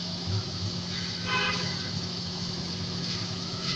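Chopped onions frying in oil in an aluminium pot, a steady sizzle. A single horn-like toot sounds for about a second, starting about a second in.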